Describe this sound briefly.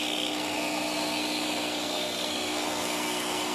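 CNC milling machine running with an end mill cutting the vanes of a pump impeller: a steady motor hum throughout.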